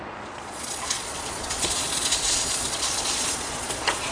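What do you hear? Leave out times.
Slices of Spam frying in a shallow square pan.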